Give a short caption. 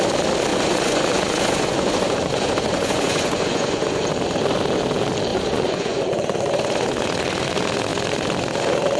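Small single-cylinder four-stroke minibike engine running steadily under way, its pitch drifting a little down and back up as the throttle changes, with wind noise over the microphone.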